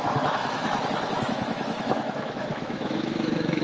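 Royal Enfield single-cylinder motorcycle engine running at low revs with a dense, even firing pulse. A steady low-pitched note joins near the end.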